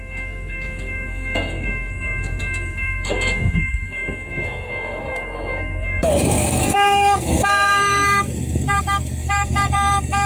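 A railroad air horn sounding. It holds a steady chord at first, then about six seconds in it turns louder with hissing air and breaks into a quick run of short toots.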